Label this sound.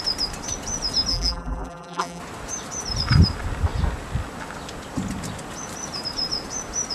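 songbird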